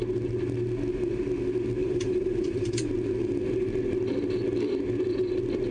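Steady running noise of an ÖBB class 1144 electric locomotive on the move, heard from its driver's cab: an even low rumble with a constant hum, and two faint clicks near the middle.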